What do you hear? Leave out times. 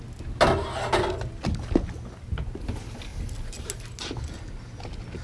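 Low steady hum of the boat's engine, with scattered clicks and rattles of fishing tackle as a small fish is swung up over the rail and unhooked by hand.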